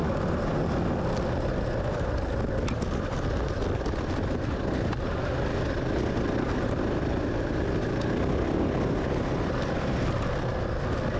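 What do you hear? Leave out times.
Enduro dirt bike engine running hard, its revs rising and falling, under a dense rush of noise.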